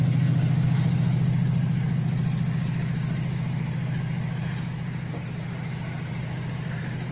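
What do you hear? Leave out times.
Class 68 diesel-electric locomotive's Caterpillar V16 engine pulling away under power, a steady low drone that fades as the train draws away, with the rumble of the passing coaches on the rails.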